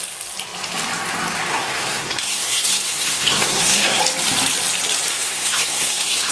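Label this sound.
water tap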